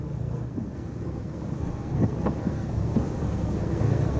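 Wind buffeting the microphone, a low rumble that builds steadily louder, with a few faint clicks about halfway through.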